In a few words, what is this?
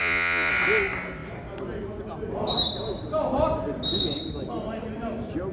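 buzzer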